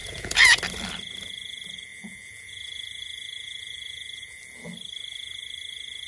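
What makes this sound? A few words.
high tone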